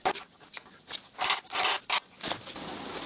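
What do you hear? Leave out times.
Small steel parts of a knee mill's Z-axis crank assembly clinking and rattling as a washer and nut are worked off the crank shaft by hand.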